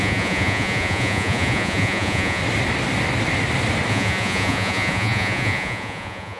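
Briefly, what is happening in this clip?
Two Tokaido Shinkansen Nozomi bullet trains passing through the station at high speed, one after the other.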